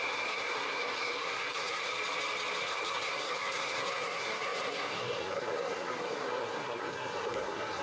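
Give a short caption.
Milling machine running a boring head, its boring bar cutting the cast-iron end boss of a milling vise to open the screw hole for a bush.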